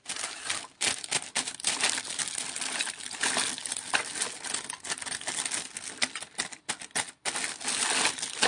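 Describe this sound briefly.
Clear plastic wrapping crinkling and crackling as it is handled and pulled open, with small plastic toy dishes and pots clicking and knocking together.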